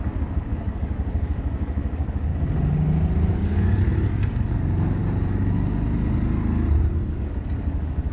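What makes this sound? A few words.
motorcycle engine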